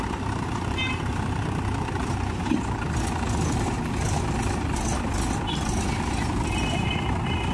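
Mahindra tractor's diesel engine running steadily as it works a front loader, with one short thump about two and a half seconds in. A few short high beeps sound twice, once early and once later.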